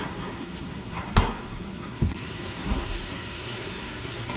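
Three sharp knocks, the first the loudest, as a refrigerator door and containers are put away, over a steady sizzle of empanadas deep-frying in a pot of hot oil that grows louder about two seconds in.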